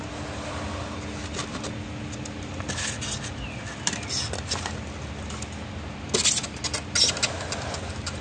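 An expanded polystyrene foam sheet being handled while a hot-wire ring cutter bores circular holes in it: faint rustles and squeaky crackles of foam, louder for a moment a little past halfway, over a steady low hum.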